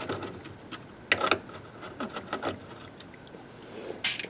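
Irregular light metallic clicks and clinks of a socket tool and loose screws being worked out of a bracket on the recorder's metal chassis, with a sharper click about a second in and another near the end.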